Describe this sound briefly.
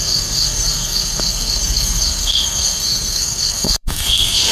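Crickets chirping in a steady, evenly pulsing high trill.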